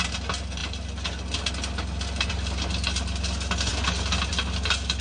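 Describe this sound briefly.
Kubota B1211 compact tractor's diesel engine running steadily under load while its rear-mounted rotary tiller churns through grassy soil, with constant sharp clicks and rattles from soil and stones striking the tiller.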